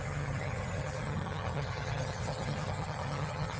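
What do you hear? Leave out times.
Deutz 6206 tractor's air-cooled six-cylinder diesel running steadily under load while pulling a reversible plough through the soil.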